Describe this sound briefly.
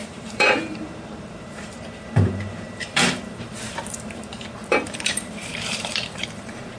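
Scattered sharp clicks and knocks of a hand-held lime squeezer and utensils against a stainless steel bowl as limes are pressed.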